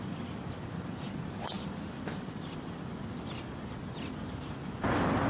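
Golf driver striking the ball off the tee: a single sharp crack about one and a half seconds in. Near the end the sound cuts to a louder background with a steady low hum.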